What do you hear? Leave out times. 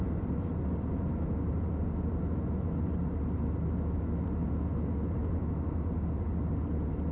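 Steady, even drone of an Airbus A321's engines heard inside the cabin from a window seat by the wing, with faint steady tones over a low rumble.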